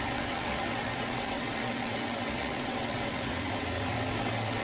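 Samsung WD136 front-loading washer-dryer running mid-wash. Its direct-drive motor gives a steady whine of several held tones over a hiss, and a low rumble swells slightly near the end.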